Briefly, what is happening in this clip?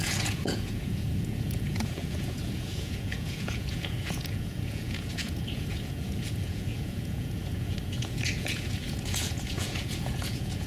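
Tibetan mastiff puppies scuffling in snow: scattered soft crunches and clicks of paws and teeth over a steady low rumble.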